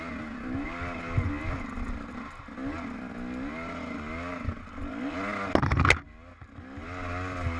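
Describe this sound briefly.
Dirt bike engine running along a trail, its pitch rising and falling with the throttle.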